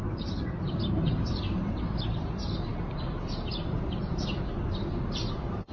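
Small birds chirping over and over, short high chirps several times a second, over a steady low outdoor rumble. The sound drops out for an instant near the end.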